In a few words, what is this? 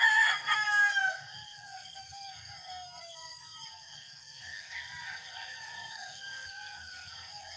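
rooster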